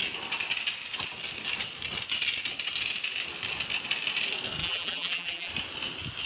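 High-pressure water jet from a pressure-washer spray gun hitting the coil and plastic cover of a window-type air conditioner being washed: a steady, loud hiss with spattering.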